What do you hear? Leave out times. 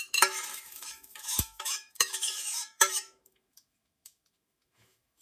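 A metal utensil scraping and knocking against a stainless steel skillet as gravy is scraped out of it, the pan ringing faintly with the knocks.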